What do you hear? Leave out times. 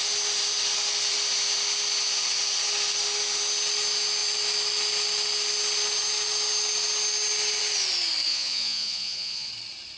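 Battery-powered American Power Tool Wedge SX1 tube swaging tool, running in tube-cutter mode at full torque, turning the tubing continuously against the cutter.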